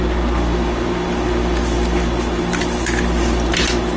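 A few light clicks and taps from alligator-clip jumper leads being handled and clipped on, the sharpest near the end, over a steady low electrical hum.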